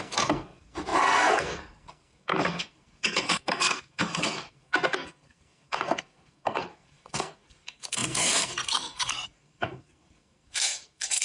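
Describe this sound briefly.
Hard plastic desk organizers and stationery being handled and set down into plastic trays: a run of light clacks and taps, with a few longer sliding noises in between.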